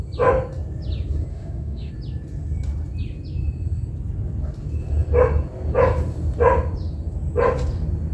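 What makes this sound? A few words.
dog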